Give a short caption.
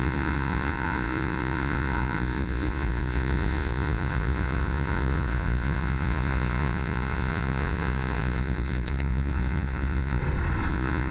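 Dirt-track race car engine heard from an onboard camera, running hard and loud.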